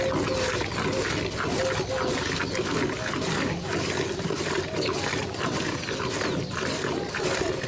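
Milk squirting from a cow's teats into a steel bucket during hand milking: a rhythmic series of short hissing streams, about three a second.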